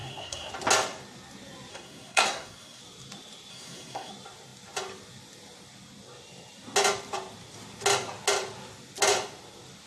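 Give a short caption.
Steel spoons clinking and scraping against each other and a wire roasting rack on a gas burner as raw mangoes are turned over the flame.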